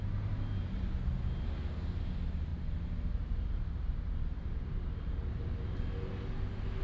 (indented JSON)
{
  "title": "Zhongzheng Rd., Shilin Dist., Taipei City - Traffic sound and pedestrian",
  "date": "2016-12-28 16:25:00",
  "description": "Traffic sound, pedestrian",
  "latitude": "25.09",
  "longitude": "121.52",
  "altitude": "12",
  "timezone": "GMT+1"
}